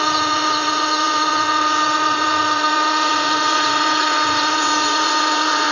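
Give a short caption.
Electric heat gun running with a steady whine and blower hiss as it heats a motorcycle headlight lens to soften the sealant adhesive.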